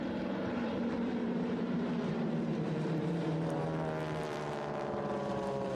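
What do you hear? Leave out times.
Radial engines and propellers of a formation of North American AT-6D trainers flying overhead.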